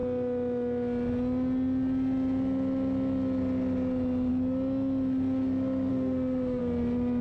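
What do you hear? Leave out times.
Ski-Doo XP 800 snowmobile's two-stroke twin engine running loud and held at high, fairly steady revs while riding, the pitch wavering slightly.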